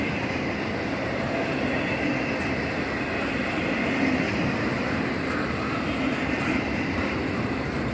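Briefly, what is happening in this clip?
Double-stack intermodal freight cars rolling past at speed: the steady noise of steel wheels on rail.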